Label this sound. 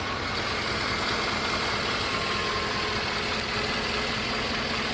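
truck engine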